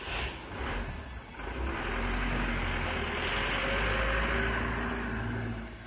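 Loud workshop machinery: a low rumble with a rushing hiss that swells about one and a half seconds in, holds steady, and eases off near the end.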